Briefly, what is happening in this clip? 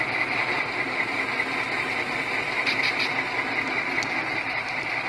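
Sound-system audio of an HO-scale EMD SW9 diesel switcher model idling, loud and steady.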